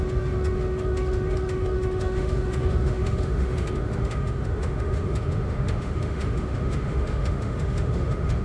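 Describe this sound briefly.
Cab noise of a ChS4 electric locomotive.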